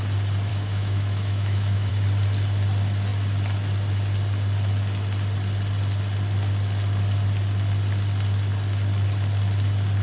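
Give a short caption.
Thick sambal simmering in a wok over a gas flame, with a few small pops, under a steady low hum and faint hiss.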